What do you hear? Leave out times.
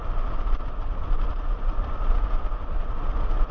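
Steady rumble and road noise of a car driving at speed, heard from inside the car, with a low hum that swells and fades a few times.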